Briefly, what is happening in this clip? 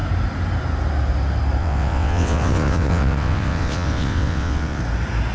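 Steady low engine rumble of motor traffic.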